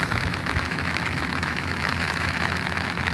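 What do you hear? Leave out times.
Steady rain pattering on an umbrella, dense fine drops without a break, over a faint low hum.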